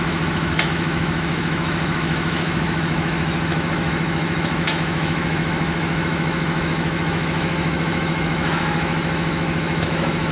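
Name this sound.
counting machine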